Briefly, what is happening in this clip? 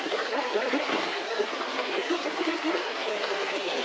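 Shallow river current running over a stony bed: a steady rippling rush of water.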